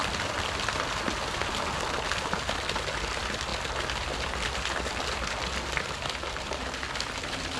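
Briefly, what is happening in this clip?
Garden pond fountain splashing steadily onto the water, a dense even patter of falling drops.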